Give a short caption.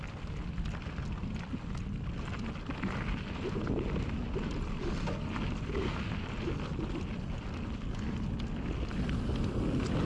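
Wind buffeting the microphone over the rolling noise of a Fezzari La Sal Peak mountain bike's tyres on a dirt trail at speed, with scattered clicks and rattles from the bike.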